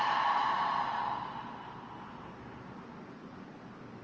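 A woman's long, audible exhale through the mouth, a sigh on the cued out-breath, fading over about a second and a half. Then only faint room tone.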